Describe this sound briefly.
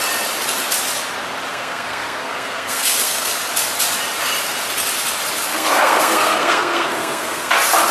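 Steady workshop noise with metal clatter and rolling, and a few sharp knocks, as a large multi-grooved pulley is handled and pushed along the overhead beam of a cable making machine.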